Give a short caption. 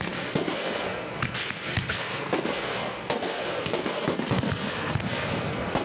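Fireworks display: aerial shells bursting in a rapid, continuous run of sharp bangs and crackling pops.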